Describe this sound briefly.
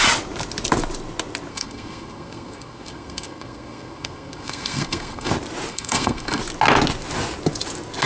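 Cardboard box being slit open with a knife and its flap pulled open.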